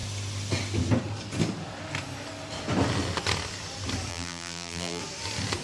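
Corded electric screwdriver driving the terminal screws of a plastic pump pressure controller, with short clicks and knocks as the parts are handled, over a steady low hum.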